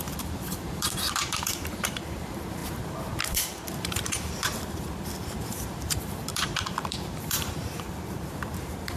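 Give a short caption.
Piston ring compressor being fitted over a piston and tightened with its key: short runs of quick metallic clicks, with a few sharper single knocks of metal parts.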